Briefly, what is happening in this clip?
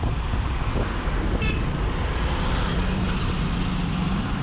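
Motorcycle riding through town traffic: wind rumbling on the microphone over the bike's engine and the sound of passing vehicles, steady throughout.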